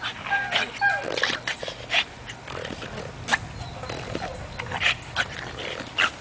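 French bulldog whining and growling as it leaps at and hangs from a rope toy, with irregular short, sharp noises as it tugs and scrambles.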